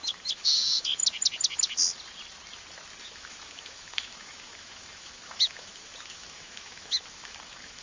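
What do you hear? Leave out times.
Songbirds calling.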